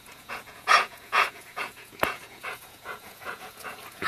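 Gray wolf panting: soft, quick breaths, about two a second, with one sharp click a little past two seconds in.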